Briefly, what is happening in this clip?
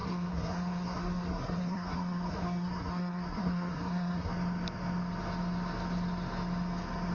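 Airliner's jet engines heard from inside the cabin while taxiing: a steady low hum.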